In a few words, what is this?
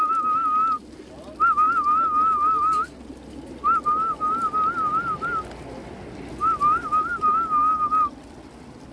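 whistling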